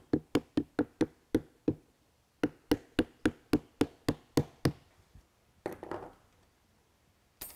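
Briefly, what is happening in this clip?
A hammer tapping the nails of a metal upholstery tack strip down through fabric into the chair frame.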